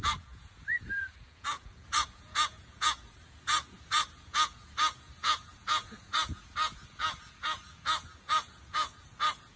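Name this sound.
goose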